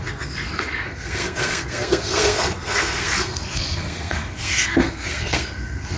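Polishing cloth rubbing back and forth over a stand-up scooter's aluminium deck, a soft, uneven rubbing hiss. A single sharp knock about five seconds in.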